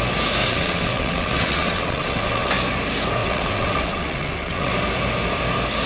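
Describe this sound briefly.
Industrial hose-fed steam iron letting out several short hisses of steam over a steady machine hum.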